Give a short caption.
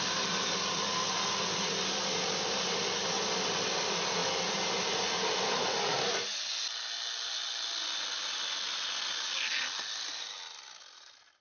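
Cordless angle grinder converted into a small chainsaw, its chain running and cutting through branches and wood; the motor's whine rises and falls as the chain bites.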